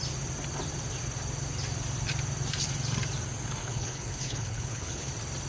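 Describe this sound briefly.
Insects droning steadily at a high pitch, with scattered sharp knocks and clicks.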